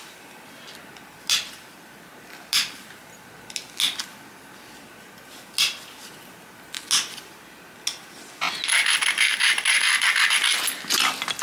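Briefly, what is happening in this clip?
Pressure flaking a stone biface disc.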